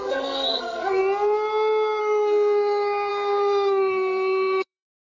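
Long, drawn-out howling: overlapping howls that slide down in pitch, then a new one that rises at about a second and a half and is held steady. It cuts off suddenly about four and a half seconds in.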